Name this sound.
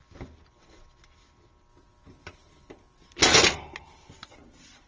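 impact driver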